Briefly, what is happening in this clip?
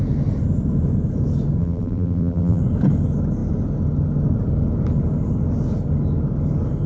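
A Toyota Corona EXiV sedan's engine and tyres running steadily, heard from inside the cabin as the car rolls slowly along.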